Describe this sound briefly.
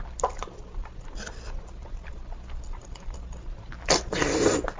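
Close-miked eating of spicy cold noodles: wet chewing and clicking mouth sounds throughout.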